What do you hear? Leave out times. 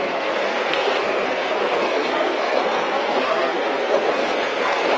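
Shallow river running over a bed of rounded stones: a steady flow of water.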